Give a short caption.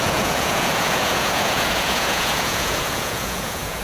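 Small waves breaking and washing up over a sandy beach.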